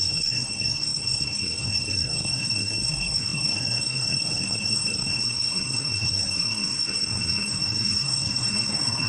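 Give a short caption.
A steady, high-pitched insect drone over a low rumble.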